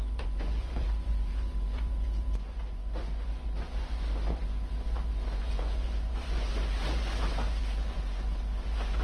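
Cloth rustling as a shirt is handled and pulled on, with irregular rustles that are busiest from about the middle to near the end. Under it runs a steady low rumble of microphone noise.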